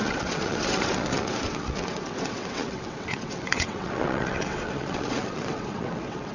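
Heavy rain pouring steadily in a thunderstorm, with a couple of sharp ticks a little past the middle.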